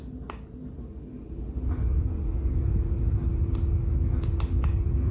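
A battery-powered camping fan: a few sharp clicks, then about one and a half seconds in its motor starts with a steady hum and a low rush of air, the hum rising a little and the air growing louder near the end.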